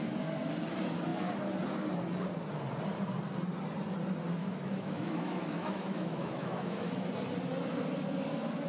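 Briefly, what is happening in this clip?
Engines of a pack of dirt-track midget race cars running together as the field circles the track: a loud, steady, continuous engine sound with no sudden breaks.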